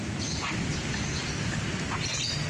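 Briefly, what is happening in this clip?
Child's bicycle tyres rolling over concrete paving blocks with a steady low rumble. Short high chirps come a few times.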